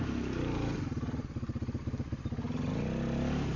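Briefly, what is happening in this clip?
Honda 300 ATV's single-cylinder four-stroke engine running under load, its revs rising and falling over rough, wet ground.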